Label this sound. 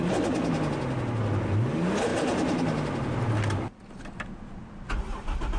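car engine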